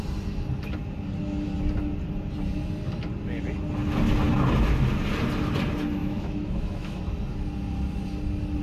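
Hyundai HX220AL excavator's diesel engine running under work, heard from inside the cab, with a steady hum; it swells louder about halfway through.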